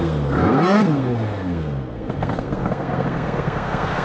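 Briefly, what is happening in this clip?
Tuned 100cc two-stroke Yamaha Jog RR scooter engine running under way.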